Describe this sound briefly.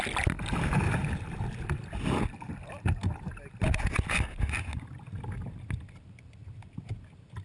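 Pool water splashing and rushing around a kayak as it capsizes and is rolled back upright with hand paddles, in several loud, irregular bursts of splashing. Between the bursts the sound turns dull and muffled while the microphone is underwater.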